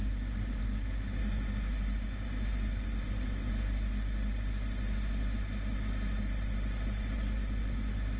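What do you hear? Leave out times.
Cessna 152's four-cylinder Lycoming engine and propeller droning steadily in cruise flight, heard from inside the cabin.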